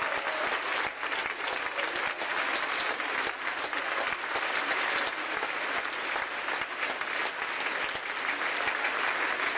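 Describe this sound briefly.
Theatre audience applauding steadily, a dense, even clapping that neither builds nor fades.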